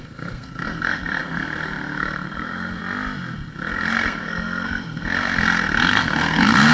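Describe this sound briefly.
Sport ATV engine revving hard as the quad claws up a muddy bank.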